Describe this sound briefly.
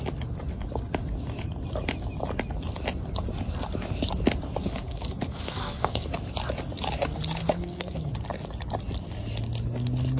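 Bulldog-type dog chewing and biting a whole raw black chicken: wet crunching with many quick sharp clicks of teeth on bone.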